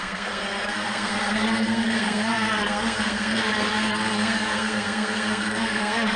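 Tricopter's brushless motors and propellers running with a steady buzzing whine whose pitch wavers up and down. It gets louder about a second in.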